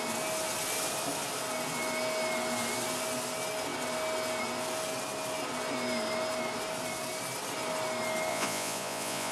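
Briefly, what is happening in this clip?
Shark upright vacuum cleaner running continuously while it is pushed back and forth over carpet. It gives a steady whine with a higher whine that wavers slightly, over a rushing hiss that swells and fades with the strokes.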